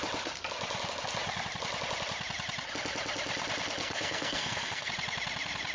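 Airsoft guns firing on full auto: long bursts of rapid, evenly spaced clicks, with brief breaks about half a second and two and a half seconds in.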